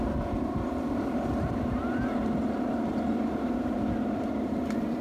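Many bamboo windmills spinning in the wind, making a steady droning hum, with wind rumbling on the microphone.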